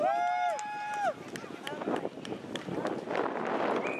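A long, drawn-out shout lasting about a second near the start, followed by a jumble of further voices and a few sharp knocks.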